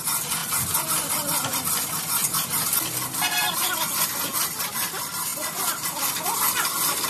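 Hand chain of an overhead chain hoist being pulled hand over hand, a dense rapid rattle of chain links as the hoist works under the weight of a ship propeller, over a steady low hum.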